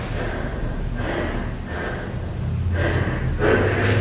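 A man breathing hard and fast, out of breath from burpees, with about one loud gasping breath a second.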